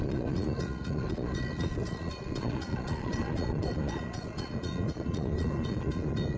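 Railroad grade-crossing warning bell dinging rapidly and evenly, then stopping near the end, over gusts of wind buffeting the microphone.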